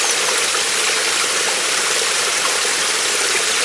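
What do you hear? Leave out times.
Small mountain stream, shallow water flowing steadily over stones: an even, hissy rushing with little low rumble.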